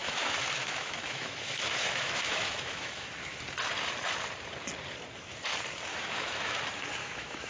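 Footsteps crunching through dry vegetation, one crunch every second or so.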